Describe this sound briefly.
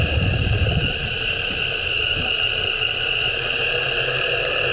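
Remora Solo battery-powered underwater rotary hull brush running steadily against a boat hull, a steady whine heard through the water.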